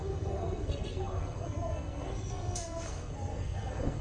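A person's voice chanting in held, sliding notes over a steady low rumble, with one sharp click nearly three seconds in.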